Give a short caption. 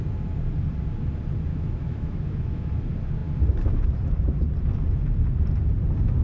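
Jet airliner cabin noise at a window seat beside the wing-mounted engine as the plane rolls along the ground: a loud, steady, deep rumble.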